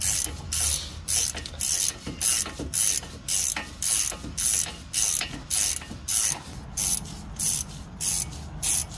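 Socket ratchet wrench being worked back and forth to run down a brake caliper bolt, its pawl clicking in quick even strokes, about three a second.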